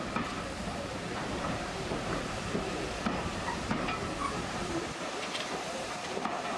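Teak-bodied passenger coaches of a steam train rolling slowly past, with a steady rumble and hiss and occasional clicks. The deep rumble drops away about four and a half seconds in.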